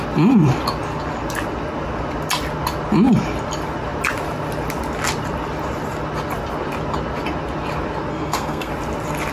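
A man chewing a mouthful of grilled chicken sandwich close to the microphone, with two short 'mmm' hums of enjoyment, about one second and three seconds in, and a few sharp wet mouth clicks.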